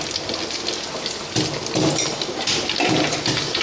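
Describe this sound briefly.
Fish deep-frying in hot oil in a steel wok: steady sizzling with frequent sharp crackles, and a metal spatula stirring and scraping in the pan.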